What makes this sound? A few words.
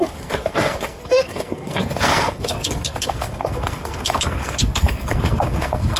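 horse hooves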